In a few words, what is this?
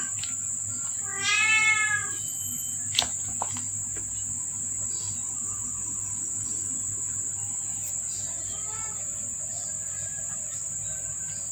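kitten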